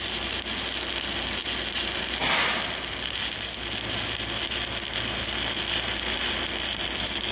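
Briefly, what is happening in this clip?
Stick welding arc running overhead: an E7018 5/32-inch rod burning steadily at about 140 amps on a Miller CST 280 inverter. It makes a continuous frying crackle with a few louder pops spread through.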